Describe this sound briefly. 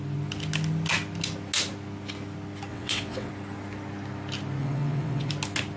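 A hand wire stripper clicking and snapping as it is squeezed on a vacuum cleaner's power cord to strip the insulation. About half a dozen sharp clicks come at irregular intervals, over a faint steady hum.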